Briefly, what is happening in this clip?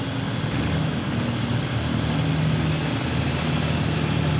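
Turbo-diesel 4x4 pickup truck engine at full throttle, pulling a 40,000-pound weighted sled.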